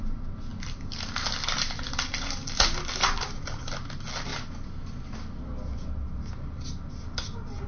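A foil trading-card pack being torn open, its wrapper crackling and crinkling for a few seconds. Lighter clicks and rustles follow as the cards inside are handled.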